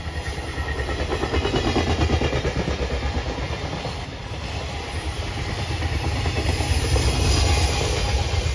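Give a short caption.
A train passing close by.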